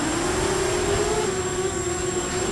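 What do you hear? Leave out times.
Brushless motors of an Emax Nighthawk 250 FPV quadcopter whining in flight, the pitch swooping up and down again and again with the throttle.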